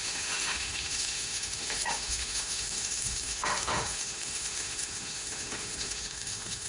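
Beaten egg frying in a pan of corned beef, tomato, onion and pepper in sunflower oil: a steady sizzling hiss, with a few sharp clicks about a third of the way in and again near the middle.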